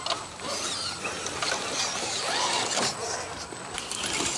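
Small electric motor and gearing of an RC rock crawler whining faintly as the scale truck creeps over rock, with scattered light clicks and one sharp knock about three seconds in.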